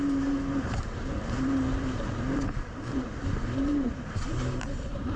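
Jet ski engine running at speed over rushing wind and spray. Its pitch holds steady at first, then rises and falls about once a second, with a few sharp knocks.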